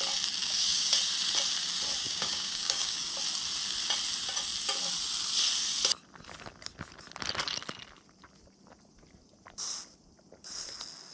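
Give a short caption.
Frying pan sizzling hard over an open campfire, the pan running very hot.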